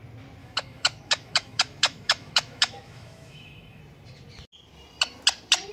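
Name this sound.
parrot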